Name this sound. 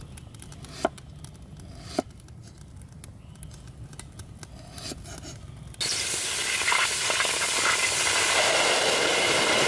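knife chopping, boiling water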